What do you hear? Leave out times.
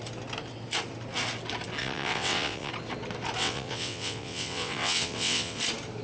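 Clear plastic transfer tape crackling and clicking as it is peeled back off vinyl lettering on a 3 ft latex balloon, with hands rubbing the balloon skin.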